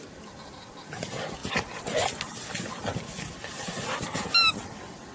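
Dog pushing through deep snow, crunching in short irregular strokes, with one short, loud, high squeak about three-quarters of the way through.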